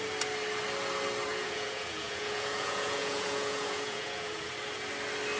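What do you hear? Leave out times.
Vacuum cleaner motor running steadily, with a constant hum and a high whine, swelling slightly in loudness now and then.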